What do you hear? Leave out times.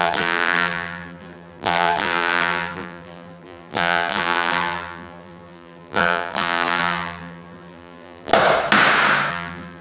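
A bench chisel driven by a brass-headed mallet, chopping out a groove across a hardwood board.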